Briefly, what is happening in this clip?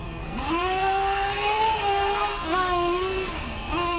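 Small two-stroke glow engine of a 1/8-scale nitro RC car revving up and down as the car accelerates and slows.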